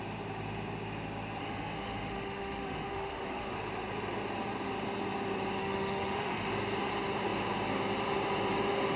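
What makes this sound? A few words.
bulldozer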